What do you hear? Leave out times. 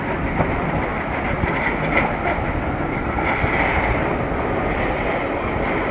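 Steady rumbling wind and rolling noise from a camera on a moving bicycle.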